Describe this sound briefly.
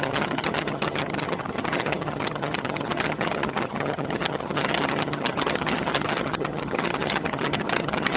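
Jeep CJ7 driving along a sandy dirt road at speed: a steady rush of wind buffeting a microphone held outside the vehicle, over the noise of the tyres and engine.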